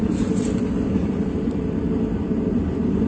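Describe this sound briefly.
Propane weed-torch burner running steadily into a homemade foundry furnace, a low even rushing. A few light metal clinks sound over it.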